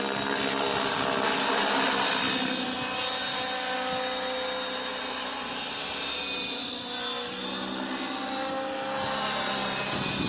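Align T-Rex 600E Pro electric RC helicopter in flight overhead: a steady whine of its brushless motor and main rotor, loudest about one and a half seconds in, with the pitch shifting a little as it manoeuvres.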